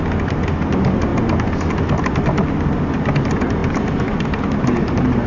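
Meeting-room room tone: scattered light clicks and taps over a steady low hum, with a sharper paper knock just before the end as a sheet is turned over on a document camera.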